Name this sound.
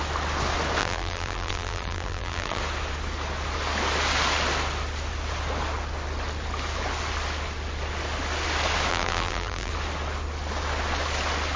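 waves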